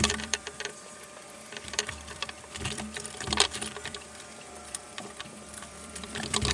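Irregular light clicks and rustles of someone handling things and moving about close by.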